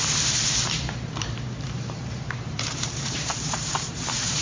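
Paint roller spreading wet contact adhesive across a door, a soft hiss that comes and goes with the strokes, with small scattered clicks over a steady low hum.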